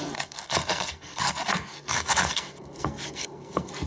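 Kitchen knife chopping food on a cutting board: a series of sharp, irregularly spaced knocks.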